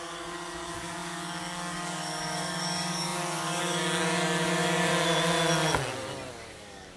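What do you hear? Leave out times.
DJI Phantom 3 Standard quadcopter hovering, its propellers humming steadily and growing louder.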